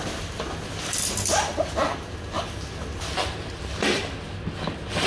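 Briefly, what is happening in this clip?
Packing tape being peeled and cut with scissors on a cardboard parcel, a string of sharp rips, snips and scrapes with rustling of the box and its wrapping between them.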